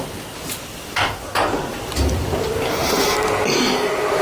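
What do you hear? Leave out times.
Sliding stainless-steel doors of a 1976 Otis Series 5 hydraulic elevator opening and closing, with a steady hum and rustle of door equipment and several sharp clicks and knocks.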